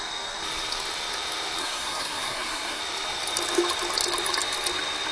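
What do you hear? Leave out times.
Battery-powered USB water pump running steadily, sending a thin stream of water pouring into the glass cooking tube of a GoSun Go solar cooker as it fills.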